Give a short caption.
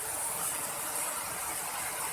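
Waterfall and river rapids rushing.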